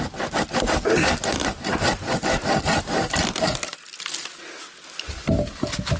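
Hand saw cutting through a fallen log of damp, mossy wood in quick back-and-forth strokes. The sawing stops a little after three and a half seconds in, and a few knocks of wood follow around five and a half seconds in.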